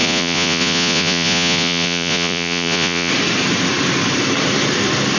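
Steady whir of a model train running on layout track, led by a four-unit lash-up of model diesel locomotives: motor hum and wheels rolling on the rails, with no sudden sounds.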